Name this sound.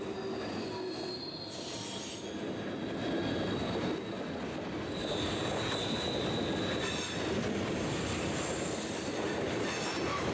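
freight train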